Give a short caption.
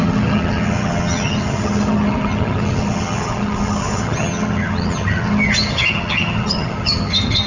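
Greyish saltator singing.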